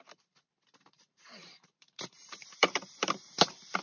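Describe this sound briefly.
Sharp taps and clicks of tools working a stack of MDF discs on a steel rod.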